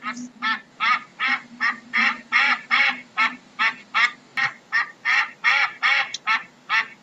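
Duck quacking in a fast, even series of short calls, about three a second.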